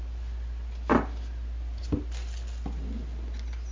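Round cardboard oracle cards being handled and laid down on a table, giving three light taps about a second apart over a steady low hum.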